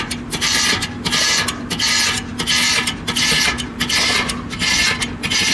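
Hand stomach pump being worked in a bucket, pushing electrolyte fluid through a stomach tube into an elk's rumen: raspy strokes, about two a second.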